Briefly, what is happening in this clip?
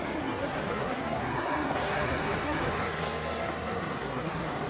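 Steady rush of surf washing over the rocks of a sea shore, with wind.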